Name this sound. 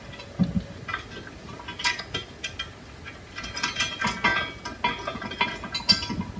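nuts and bolts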